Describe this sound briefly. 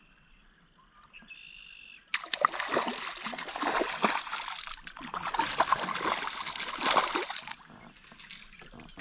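A hooked trout splashing and thrashing at the surface close to the boat while being played to the landing net.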